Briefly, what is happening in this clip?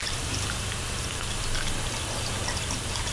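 Water poured slowly from a plastic beaker into a metal tin can, heard only faintly as scattered small drips and splashes.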